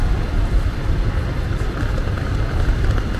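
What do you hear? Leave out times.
Street traffic ambience: a steady low rumble of vehicles, with no single event standing out.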